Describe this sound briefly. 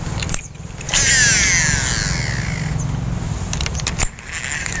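A lure cast with a fishing rod and reel.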